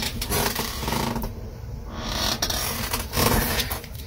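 Rustling and light clicking from a person bending down to pick up a fallen tarot card and handling it.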